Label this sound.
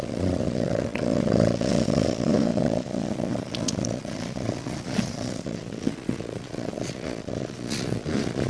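cat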